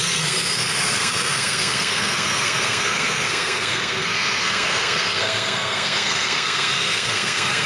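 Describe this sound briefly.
Several 1:10 electric RC touring cars racing: high motor whines glide up and down as the cars speed up and slow, over a steady rushing noise.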